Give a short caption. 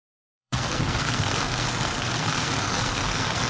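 Heavy rain falling on a car's windshield and roof over steady tyre and road noise, heard from inside the cabin.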